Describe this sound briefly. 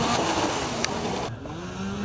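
Snowmobile engine held at high revs as the sled skims across water.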